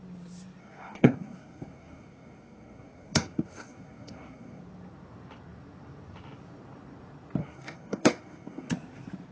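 A plastic shampoo bottle being handled and opened to be smelled: scattered sharp clicks and knocks of the cap and bottle, the loudest about a second in and a cluster near the end, over a low steady hum.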